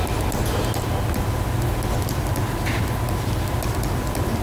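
Light, irregular clicks and taps of a pen stylus on a tablet screen during handwriting, over a steady low hum.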